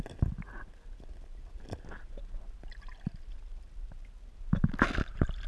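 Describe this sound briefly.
Muffled water sound picked up by an action camera held underwater in a river: gurgling with scattered knocks and thuds from handling the housing.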